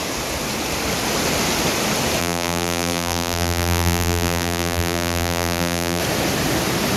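Small mountain river rushing steadily over rocks, with a few low bumps near the middle.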